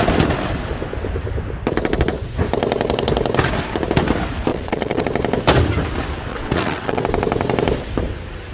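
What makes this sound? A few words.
machine gun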